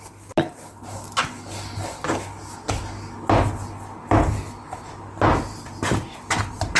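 A dough scraper chopping through a soft gnocchi dough onto a wooden board, about six sharp knocks in the second half. Before that, faint rubbing and patting of hands working the dough.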